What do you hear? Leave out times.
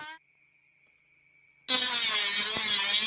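Small brushed DC motor (an RS380) of a homemade mini grinder whining at high speed with a cutting disc.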